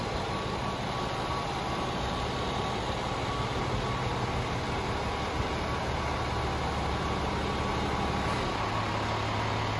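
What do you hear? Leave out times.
Scania R450 Euro 6 tractor unit's straight-six diesel engine idling steadily.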